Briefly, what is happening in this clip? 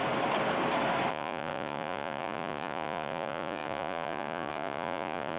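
Automatic welded wire mesh machine running: its row of welding heads firing on the wire mesh with a continuous mechanical clatter, faint repeated clicks and a steady hum underneath.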